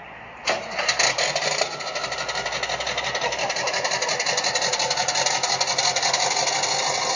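Diesel engine starting: it catches about half a second in with a loud, uneven burst, then settles into a steady, evenly pulsing idle.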